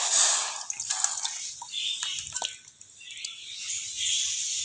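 Soaked tamarind and its soaking water poured from a steel bowl into a metal pot. The liquid stream tails off within the first second, then gives way to drips and soft splats as the last pulp slides out, with a few light clicks.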